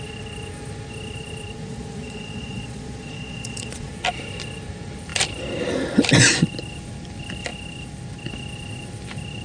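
Night-time crickets chirping in a steady, even rhythm of high pulses. About five and a half seconds in there is a single short, loud noise, louder than anything else.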